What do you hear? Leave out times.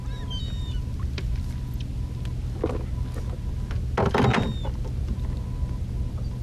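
Small fishing boat's engine running at idle with a steady low hum, and a faint high tone coming and going.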